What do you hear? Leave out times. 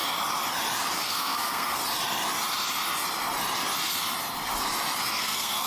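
Oxyfuel torch flame hissing steadily while brazing a cracked cast iron pump housing, its pitch dipping briefly now and then as the tip moves against the work.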